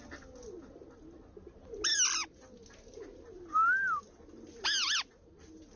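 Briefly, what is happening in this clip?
Caged male rose-ringed parakeet calling.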